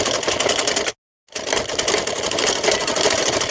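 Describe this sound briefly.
Sewing machine running basting stitches along a suit neckline in two runs.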